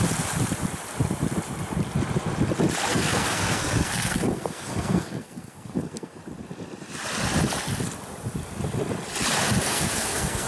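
Strong gusty wind buffeting the microphone, with storm waves washing onto a stony shore. The gusts ease for a couple of seconds around the middle, then pick up again.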